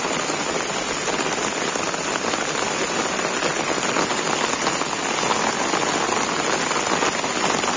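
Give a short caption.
Steady heavy rain falling on leaves, grass and a muddy path, an even continuous patter.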